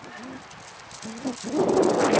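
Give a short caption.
Small black-powder model rocket motor, an A8-3 by the flyer's reckoning, firing at liftoff.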